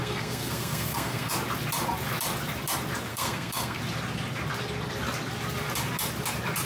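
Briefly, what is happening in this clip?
Oil sizzling steadily in a deep fryer as pieces of karaage fried chicken cook, with a low steady hum underneath.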